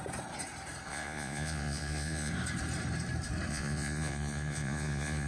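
Farmall H tractor's four-cylinder gasoline engine running steadily under load as it pulls a New Holland Hayliner 69 square baler through a hay windrow. It gets louder about one and a half seconds in.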